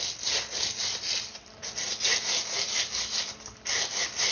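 Plastic bags over the hands rustling and rubbing on a board while rolling a log of biscuit dough back and forth: quick rhythmic strokes, about four a second, broken by two short pauses.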